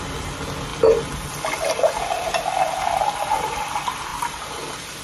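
Carbonated water poured from a bottle into a glass, with a sharp click about a second in before the pour.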